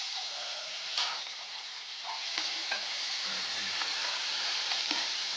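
Whole raw chicken sizzling in hot oil in a wok, a steady dense hiss of frying. A few sharp pops and clicks come through as a metal spatula presses the bird against the pan.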